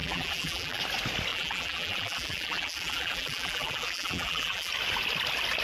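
Small shallow jungle stream trickling and splashing over rocks, a steady rush of water. Several short knocks sound over it at uneven intervals.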